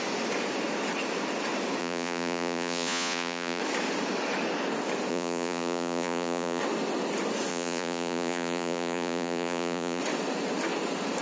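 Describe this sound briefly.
Cold pilger mill running: a steady, dense mechanical clatter of machinery and steel tubes, full of fine rapid clicks, with no let-up.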